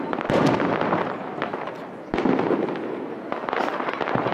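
Aerial fireworks shells bursting: two sharp bangs, about half a second and two and a half seconds in, each followed by a spray of crackling pops that echo away, with more crackling near the end.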